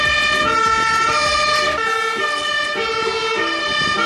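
Fire engine's two-tone siren alternating steadily between a high and a low note, each held about half a second. It comes from a MAN/Magirus aerial ladder truck pulling away. A low engine rumble sits under the siren for the first two seconds and then drops out.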